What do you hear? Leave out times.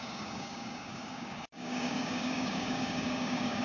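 John Deere S780i tracked combine harvester running while combining wheat: a steady engine and machinery drone with a held hum.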